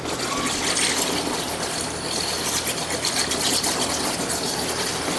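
Underwater plasma cutting torch on a CNC water table cutting steel plate: a hissing, crackling rush of gas bubbling through the water, starting about half a second in over a steady machine hum and cutting off suddenly near the end.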